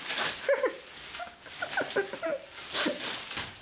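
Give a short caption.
Plastic cling film crinkling and stretching as a person pulls and pushes against it, with many short whining, squeaky sounds that rise and fall.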